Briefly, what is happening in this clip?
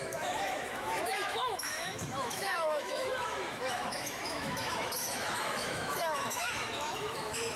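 A basketball dribbling on a hardwood gym floor. Overlapping voices of spectators and players call out throughout, echoing in the large gym.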